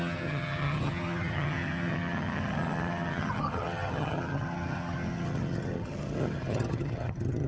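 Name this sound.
motorcycle engine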